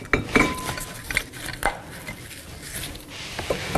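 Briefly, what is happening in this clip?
Metal clinks and knocks as a Subaru Outback's front brake caliper bracket and pads are worked into place over the rotor. Scattered light taps.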